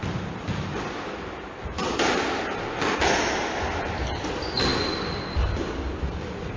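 Squash rally: the rubber ball smacking off rackets, the walls and the wooden floor of the enclosed court in a string of sharp hits about a second apart, with a couple of short shoe squeaks on the floor.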